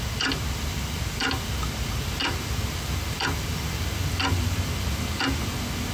Sound effects > Objects / House appliances
Wall clock ticking. Simple enough.